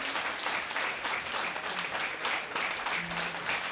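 Audience applauding, many people clapping together without a break.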